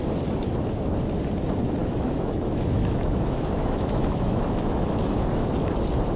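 Steady wind rush buffeting an action camera's microphone while riding a mountain bike.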